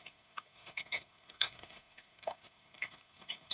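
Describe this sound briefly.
Light rain.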